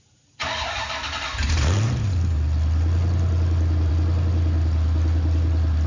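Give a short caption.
Sandrail's GM LS1 5.7-litre V8 started.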